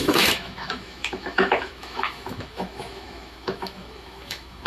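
Irregular clicks and light knocks from hands working the plastic parts of a chainsaw, with a cluster of louder knocks right at the start and single sharp ticks after it.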